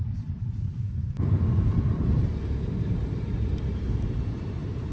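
Steady low rumble of a car on the move. About one and a half seconds in it changes suddenly to a louder, fuller rumble.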